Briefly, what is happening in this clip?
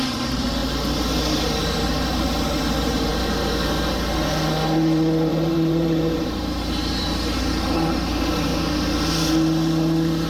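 Gas-engine pressure washer running steadily under load, a constant engine drone with spray noise over it.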